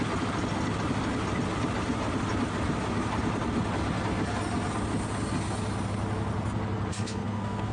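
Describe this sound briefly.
A large engine running steadily at an even speed, a continuous low drone.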